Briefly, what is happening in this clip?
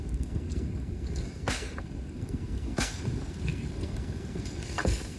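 Dead sticks being snapped by hand for firewood: about five sharp cracks.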